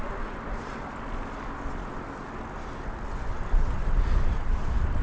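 Wind noise buffeting the microphone of a handlebar-mounted camera on a moving bicycle, mixed with road and traffic noise; the low rumble gets heavier near the end.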